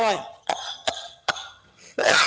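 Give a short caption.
A man talking in an agitated voice.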